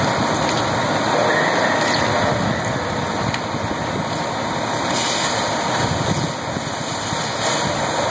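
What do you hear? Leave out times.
Fire truck's diesel engine running steadily at the fire scene, with a constant rushing hiss over it.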